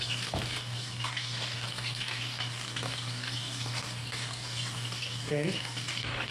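Cornmeal-coated bass fillets frying in hot oil in a stainless steel skillet: a steady sizzle with dense crackling and spattering pops.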